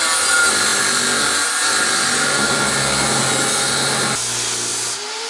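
Angle grinder with an abrasive cutoff wheel cutting through cast iron, a harsh grinding over the motor's steady whine. The cutting stops abruptly about four and a half seconds in, and near the end a grinder's whine rises again as it spins up.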